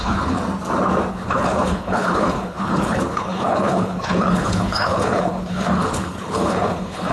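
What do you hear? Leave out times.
Hand laminate roller pushed back and forth over a laminate sheet on a door, pressing it onto the tacky contact adhesive.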